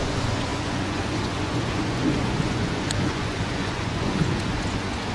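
Steady rain falling, an even hiss with no break.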